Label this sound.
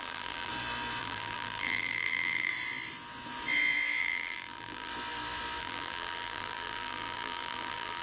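key-cutting machine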